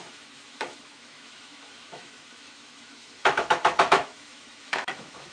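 Wooden spatula stirring sliced mushrooms and vegetables in a frying pan, knocking against the pan once under a second in, in a quick run of knocks about three and a half seconds in, and twice just after five seconds. Under it, a faint steady sizzle of the vegetables sautéing in oil.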